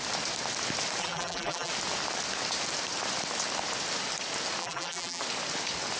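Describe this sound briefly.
Steady rain falling, pattering with many small drops.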